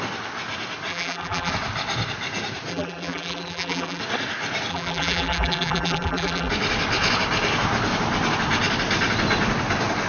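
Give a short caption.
Coffee Pot steam railcar (Steam Motor Coach No. 1) running along the track, getting louder as it comes near and passes.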